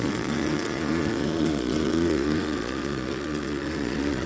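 YADAO 3.5 hp two-stroke outboard motor running steadily at a constant speed during its break-in run, its propeller churning the water in a water-filled trash can.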